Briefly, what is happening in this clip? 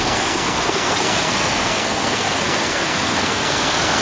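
Ocean surf breaking and washing in a steady rush, with wind on the microphone.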